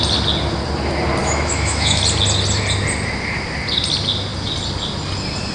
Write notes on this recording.
Bird sounds, Traffic Sound, Zoom H2n MS+XY